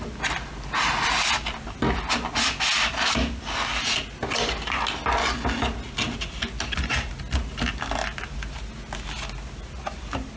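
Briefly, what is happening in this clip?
Paper and cardboard being handled: a DVD set's booklet and card case rubbing and sliding under the hands, with scattered light taps and clicks.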